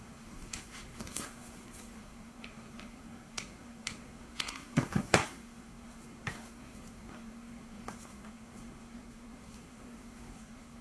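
Hands handling paper: light rustles and small clicks and taps as paper leaves are pressed and glued onto a rolled paper stem, busiest about four and a half to five and a half seconds in. A faint steady low hum runs underneath.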